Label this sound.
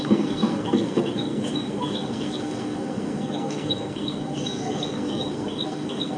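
bird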